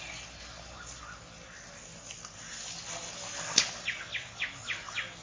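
Donut dough frying in hot oil in an iron kadai, a faint steady sizzle. About three and a half seconds in there is a sharp click, then a quick run of about seven short high chirps, roughly four a second.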